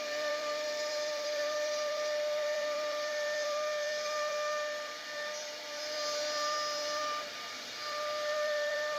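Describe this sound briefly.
CNC router spindle running with a steady high-pitched whine while its bit carves into a wood panel.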